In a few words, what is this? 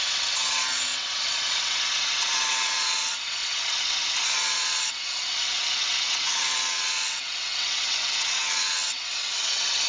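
angle grinder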